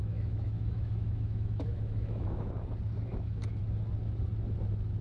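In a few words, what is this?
car engine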